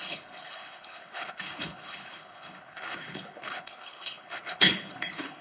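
Metal fork scraping and clinking against a glass bowl while salad is eaten, faint short scrapes and ticks, with one sharper ringing clink about four and a half seconds in.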